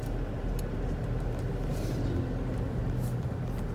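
A car driving along a road, heard from inside the cabin: a steady low rumble of engine and road noise.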